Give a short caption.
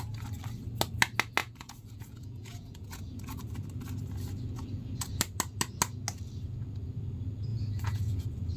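Plastic action figures handled by hand over a clear plastic bag: scattered sharp clicks and taps of hard plastic.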